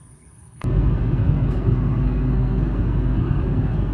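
Road and engine noise inside a moving car's cabin: a steady low drone that starts suddenly about a second in.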